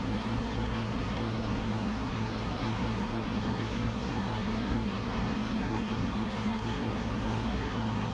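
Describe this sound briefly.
Tractor-driven silage blower running steadily, blowing chopped corn silage up the pipe into an upright silo: a loud constant drone over a steady rushing hiss.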